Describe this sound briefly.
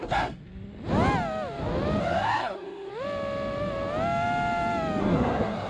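FPV quadcopter's motors and propellers whining.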